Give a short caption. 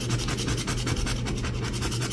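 A dog tag scraping the latex coating off a scratch-off lottery ticket in rapid, regular back-and-forth strokes. The sound is soft and steady.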